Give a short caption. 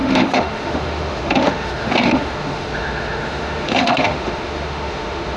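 Irregular clicks and plastic rattles of a plastic pool wall fitting being handled and turned by hand.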